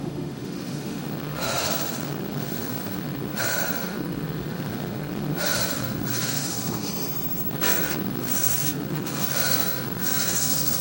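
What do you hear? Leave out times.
A man's strained, heavy breathing in pain.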